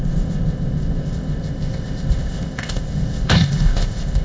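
Trading cards being handled on a table: faint handling noise, a light click near three seconds in, and a sharper tap about half a second later.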